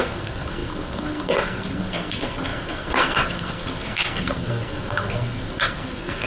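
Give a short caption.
Cutlery and a plastic water bottle handled at a plate of instant noodles: a handful of short, sharp clicks and knocks.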